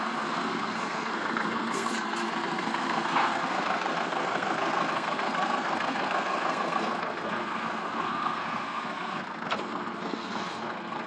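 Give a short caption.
Claas tractor's diesel engine running steadily at low revs, with a couple of sharp clicks.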